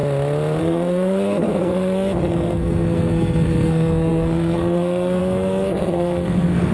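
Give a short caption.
Open-wheel single-seater racing car engine heard onboard at speed, held at high revs with brief pitch steps at the gear changes.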